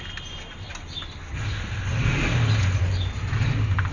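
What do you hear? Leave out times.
Cats crunching dry kibble: many small irregular clicks of chewing.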